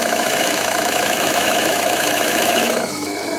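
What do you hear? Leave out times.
Pillar drill's motor starting up and a large Forstner bit boring a 35 mm counterbore into a wooden block: a steady motor hum under the rough sound of the bit cutting.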